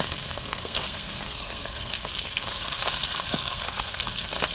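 Small sprat fish frying in hot oil in a black pot, a steady sizzle with fine crackling throughout.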